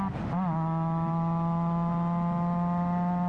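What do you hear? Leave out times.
Onboard sound of a Formula Mazda race car's rotary engine at racing speed.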